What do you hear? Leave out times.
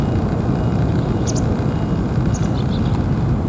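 Outdoor ambience: a steady low rumble with faint, short bird chirps scattered throughout.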